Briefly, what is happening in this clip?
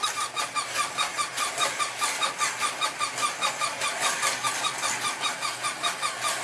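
Battery-operated Dalmatian staircase-and-slide toy running.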